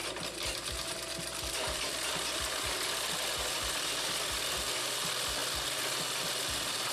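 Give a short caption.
Sewing machine stitching fabric.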